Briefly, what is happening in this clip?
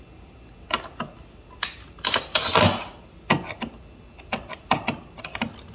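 Scattered clicks and knocks of tools and parts being handled.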